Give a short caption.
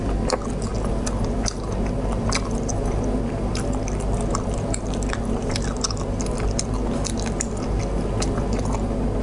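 Close-miked eating sounds: chewing, biting and wet mouth noises with scattered small clicks and crunches as food is picked apart by hand and eaten, over a steady low hum.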